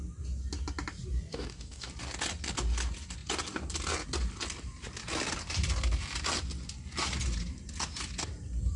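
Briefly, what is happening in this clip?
Water being poured and splashed by hand as peeled arrowroot tubers are rinsed in a metal pot and banana leaves are washed in a plastic basin, with irregular splashes and knocks over a low rumble.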